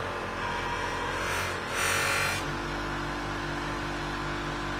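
Bench grinder motor running with a steady hum while a steel knife blade is held against its spinning wheel; a grinding hiss swells for about half a second, about two seconds in.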